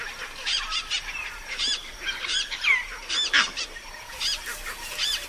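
A chorus of bush animal calls, many short, high-pitched calls repeated and overlapping: alarm raised at a passing male leopard.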